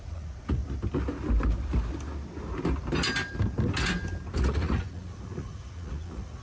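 Irregular clunks, knocks and metallic clinks of tools and gear being handled and loaded, with a heavy thump about one and a half seconds in and sharp clinks around three and four seconds in; it quietens for the last couple of seconds.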